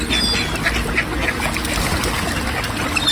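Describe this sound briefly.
A flock of mallard ducks quacking.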